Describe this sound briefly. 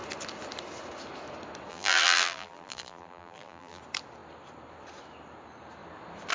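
Foil snack packets handled by hand.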